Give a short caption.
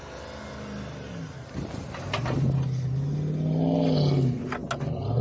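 Off-road 4x4 engines revving as the vehicles churn through deep snow.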